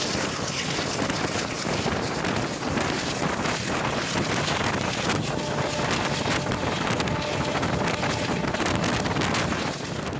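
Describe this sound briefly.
Passenger train running at speed, with rushing air and the clickety-clack of the coach wheels on the rails. The WDM3A diesel locomotive's horn sounds faintly a couple of times.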